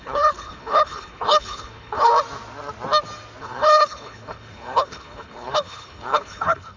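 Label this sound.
goose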